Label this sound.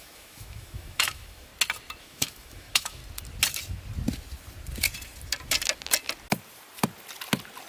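bamboo chopping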